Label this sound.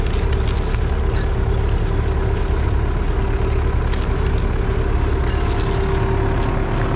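tractor engine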